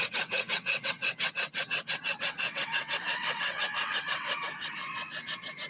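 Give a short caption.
A curved hand pruning saw cutting through a thick bougainvillea trunk in quick, even back-and-forth strokes.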